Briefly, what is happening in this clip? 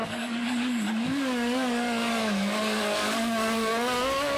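Renault Clio rally cars' four-cylinder engines revving hard at high rpm through corners, the pitch wavering up and down as the throttle is lifted and reapplied.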